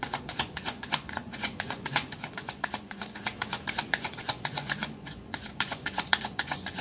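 A deck of tarot cards shuffled by hand: a fast, irregular run of crisp card clicks that stops shortly before the end.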